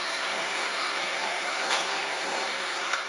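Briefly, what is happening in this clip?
Steady workshop background noise, with scattered light clicks and knocks from parts and tools being handled.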